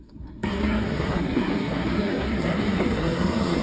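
Narwal T10 robot vacuum's suction motor running steadily with a hiss and low hum, switching on abruptly about half a second in. The motor that had stopped with a malfunction error is running again, its dirty internal filter cleaned.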